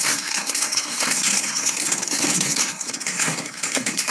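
Bicycle chain running through the rear derailleur and over the cassette as the crank is turned by hand, with rapid metallic clicking and chain clatter as gears are shifted. The shifting is not running true, which is typical of a bent derailleur hanger.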